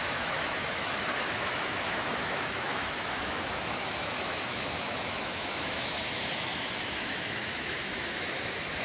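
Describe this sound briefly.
Steady rushing of a tall waterfall plunging into its pool, an even wash of falling water.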